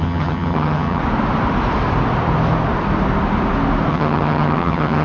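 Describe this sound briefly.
Steady roar of traffic on a busy multi-lane highway just below.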